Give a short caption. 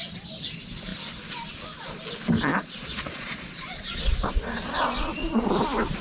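Wild birds chirping and singing, many short high calls with a few whistled glides.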